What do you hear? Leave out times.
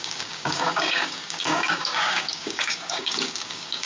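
Pieces of besan (gram-flour) batter shallow-frying in hot ghee in a pan, sizzling steadily. Irregular clinks and scrapes of a utensil against the pan as the pieces are turned over.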